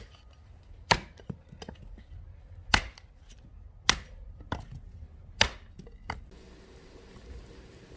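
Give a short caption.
A hatchet chopping firewood on a tree-stump block.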